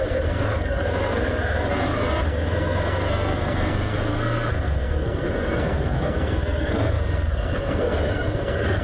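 Motorcycle engine running steadily as the bike is ridden slowly, heard through an external microphone inside the rider's helmet.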